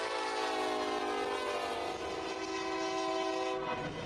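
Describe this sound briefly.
Diesel freight locomotive air horns sounding a series of long chord blasts, one after another, with the chord changing several times and some blasts sliding slightly down in pitch as the locomotive passes. Rumble and clatter of the passing train lies underneath.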